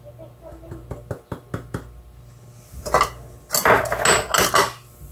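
Glass prep bowls and dishes being handled: a few light taps, then a cluster of loud clinks and knocks about three and a half seconds in.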